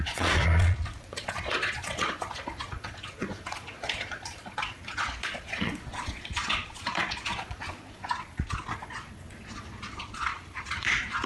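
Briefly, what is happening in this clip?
A Doberman chewing a whole raw tilapia, with wet smacking and the crunch of fish flesh and bone in irregular clicks.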